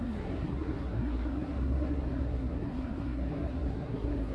Kallang, Singapur, Lavender rd. - drone log 15/02/2013 lavender food square
food night marked, ventilation and atmosphere
(zoom h2, binaural)
Singapore